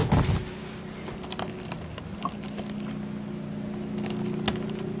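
Small plastic clicks and taps as an action figure and a plastic blood-splatter accessory are handled and fitted, with a couple of louder knocks right at the start. A steady low hum runs underneath.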